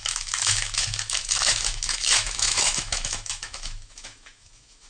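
Foil booster-pack wrapper crinkling and crackling as it is handled, in quick irregular crackles that stop about four seconds in.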